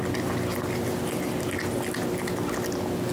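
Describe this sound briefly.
A cat crunching dry kibble from a bowl: faint, irregular crunches.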